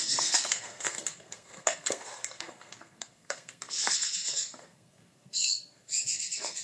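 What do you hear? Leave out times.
Puppies scrabbling and skittering on a tile floor as they play.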